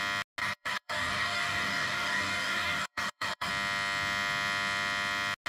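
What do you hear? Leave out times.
Electrical buzz of a neon sign.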